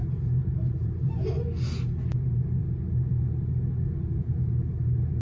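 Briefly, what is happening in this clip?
A steady low machine hum that does not change.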